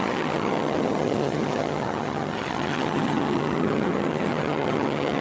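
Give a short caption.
Sea surf washing onto the beach.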